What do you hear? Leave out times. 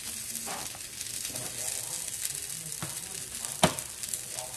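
Bean and cheese pupusas frying with a faint, steady sizzle on an electric griddle.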